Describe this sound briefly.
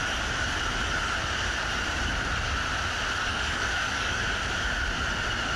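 N700-series Tokaido Shinkansen train passing at high speed.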